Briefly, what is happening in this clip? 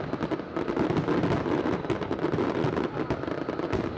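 Aerial fireworks display.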